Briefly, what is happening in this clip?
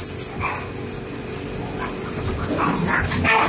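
Dogs play-fighting: a pit bull-type dog and puppies growling and yipping in short, irregular bursts, with scuffling.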